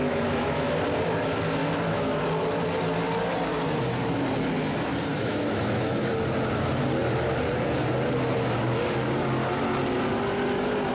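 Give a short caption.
Several dirt-track modified race cars' V8 engines running hard around the oval. Their engine notes rise and fall in overlapping swells as the cars lift off and accelerate.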